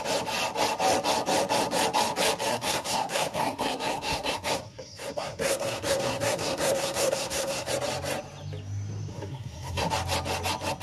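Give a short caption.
Sandpaper rubbing back and forth on a wooden slingshot fork clamped in a vise, in repeated scraping strokes.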